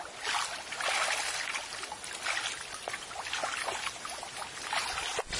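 Shallow stream water splashing and dripping as a mosquito net is dragged through it and lifted out, with a sharp thump near the end.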